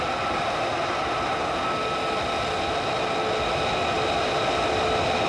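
F-35A Lightning II's Pratt & Whitney F135 turbofan running at low power on the ground: a steady jet rush with high, even whining tones over it.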